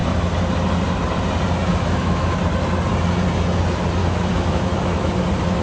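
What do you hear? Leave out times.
Kubota DC-105X rice combine harvester's diesel engine running steadily, a constant low drone with no change in speed.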